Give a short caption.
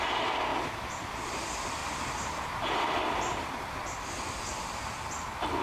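A rubber balloon being blown up by mouth: two long breaths pushed into it.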